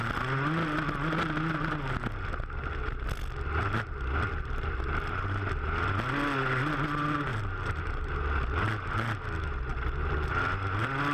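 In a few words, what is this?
dirt bike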